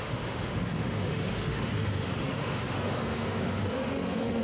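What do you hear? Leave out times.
Wind noise buffeting a motorcycle rider's headset microphone while riding in traffic: a loud, steady rumble.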